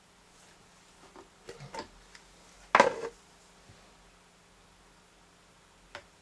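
Clear plastic cover of an LED warning light bar being handled and set down: a few light clicks, one sharp plastic clatter about two and a half seconds in, then a single light tick near the end.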